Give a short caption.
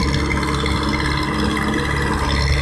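Powertrac 4455 BT 60 HP diesel tractor engine running steadily under load while driving a rotavator through dry soil.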